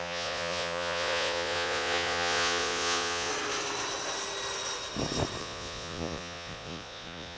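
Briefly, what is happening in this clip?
Boeing 747 jet engines at close range as the airliner taxis past: a loud rushing noise with a steady high whine.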